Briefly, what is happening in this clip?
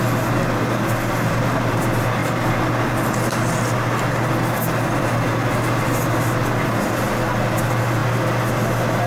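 Steady low room hum with a few faint, soft ticks from a crochet hook and yarn being worked.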